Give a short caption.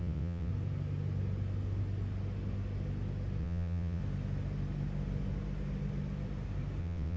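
2009 Nissan GT-R's twin-turbo 3.8-litre V6, with full bolt-on modifications, idling steadily with a low exhaust rumble.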